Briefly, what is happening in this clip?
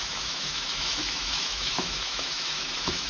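Chicken pieces, peppers and onions sizzling in a frying pan while a utensil stirs them, clicking against the pan now and then.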